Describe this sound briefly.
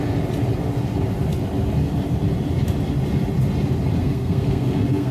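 Freight train of boxcars and refrigerator cars rolling past at a steady speed: a continuous rumble of steel wheels on the rails with faint scattered ticks.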